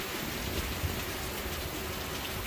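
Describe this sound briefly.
Steady rain falling, an even hiss with scattered drops.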